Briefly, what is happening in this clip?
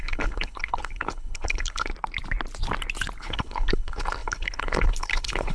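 Slime squished and kneaded close to a binaural microphone: continuous wet squelching with dense crackling clicks and a few louder pops.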